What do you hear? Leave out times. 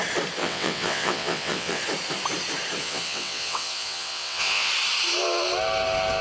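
Steam locomotive chuffing at a fast, even beat.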